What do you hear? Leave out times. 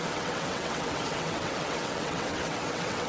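Waterfall pouring down rock into a plunge pool.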